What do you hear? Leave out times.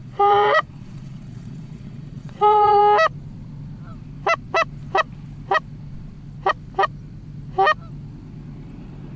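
Canada goose call being blown.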